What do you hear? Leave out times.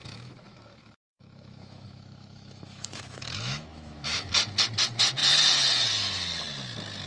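Pickup truck engine revving up and down as it labours up a steep, loose dirt track, over a steady hiss of tyres and dust.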